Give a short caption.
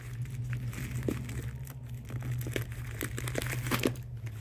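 Plastic courier mailer being cut with scissors, torn open and crinkled as a parcel is unwrapped, in irregular rustles and sharp crackles.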